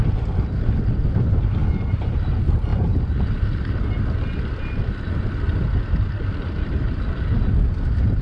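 Wind buffeting the microphone of a moving camera: a steady, uneven low rumble.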